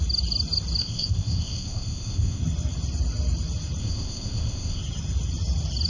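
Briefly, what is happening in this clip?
Outdoor ambience.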